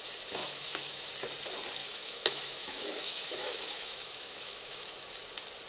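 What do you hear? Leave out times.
Chopped onions and ginger-garlic paste sizzling in oil in a nonstick pot while a spatula stirs, with a few sharp knocks of the spatula against the pan.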